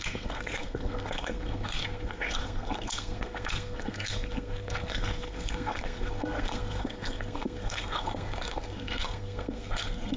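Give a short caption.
Close-miked chewing and mouth sounds of someone eating braised pork belly: a dense run of wet clicks and smacks, over a steady hum.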